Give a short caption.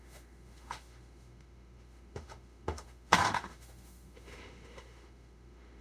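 Scattered knocks and clicks of a metal offset spatula and a plastic cake stencil being handled on a cake turntable.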